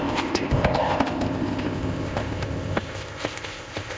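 Footsteps walking down outdoor steps, a few scattered light knocks. Faint voices of other people murmur in the background during the first couple of seconds.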